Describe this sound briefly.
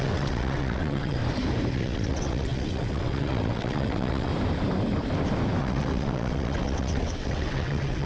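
Mountain bike rolling fast down a dirt trail: steady wind rush on the bike-mounted camera microphone over the tyres on dirt.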